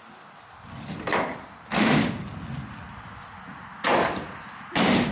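Rear doors and latches of an enclosed cargo trailer being shut: a light knock about a second in, then three loud slams, each dying away quickly.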